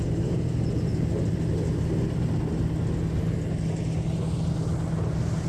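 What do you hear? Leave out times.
Combine harvester's diesel engine running steadily under load while harvesting soybeans, a continuous low hum whose tone shifts slowly at times.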